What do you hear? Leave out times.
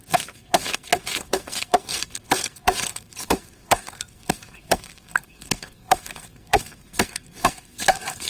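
A cleaver scraping the scales off a large whole fish on a wooden chopping board.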